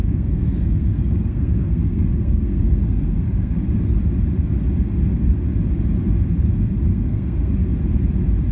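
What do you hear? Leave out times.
Steady low rumble of jet engines and airflow heard inside the passenger cabin of a Skymark Boeing 737 descending on approach to land.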